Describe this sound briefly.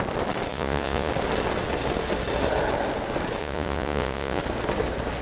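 A person breathing slowly and deeply while lying face down.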